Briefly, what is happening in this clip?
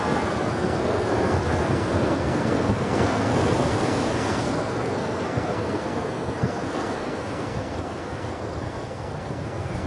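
Sea surf: waves breaking and washing up the shore in three surges, each swelling and easing away before the next.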